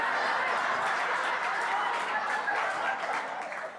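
Comedy-club audience laughing at a punchline: a swell of crowd laughter that gradually dies away.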